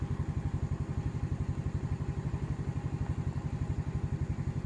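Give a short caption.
Yamaha Mio-class automatic scooter's single-cylinder four-stroke engine idling steadily at about 1,400 rpm, an even fast putter.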